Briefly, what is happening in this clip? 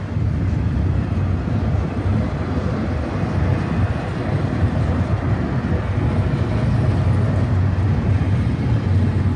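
Loud, steady rumble and rattle of a double-stack intermodal train's well cars rolling past on the rails.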